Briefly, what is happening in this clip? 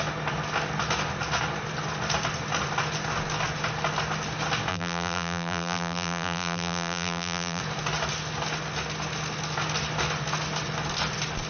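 Countertop blender motor running at speed, with ping-pong balls clattering against the plastic jar as they are smashed into fragments.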